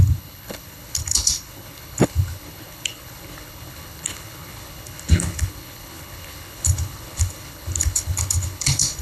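Computer keyboard typing: quiet, irregular keystrokes in small scattered clusters.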